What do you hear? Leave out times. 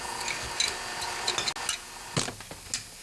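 Ratchet socket wrench tightening a small-engine flywheel nut: irregular metallic clicks and clinks.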